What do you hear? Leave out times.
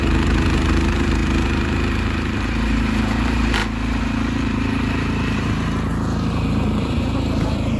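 Craftsman two-stage gas snowblower running steadily as it is pushed through deep snow, throwing snow out of its chute.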